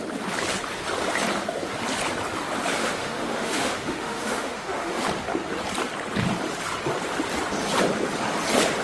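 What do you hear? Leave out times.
Alcantara river water rushing through its gorge: a steady, even rush of flowing water.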